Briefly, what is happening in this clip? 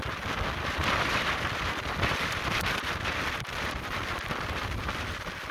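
Hurricane wind driving rain and sea spray: a dense, steady hiss with gusts buffeting the microphone underneath.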